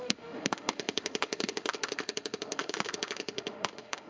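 Blank gunfire: a few single rifle shots, then about a second in a machine-gun burst of rapid, evenly spaced shots lasting about two and a half seconds, followed by two more single shots near the end.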